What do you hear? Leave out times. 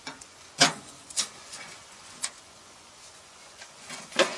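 Metal clanks, scraping and rattling from a small stainless steel wood stove as its doors are opened and its expanded-metal grate is lifted out and the ash in the firebox is cleared. A couple of sharp clicks come early.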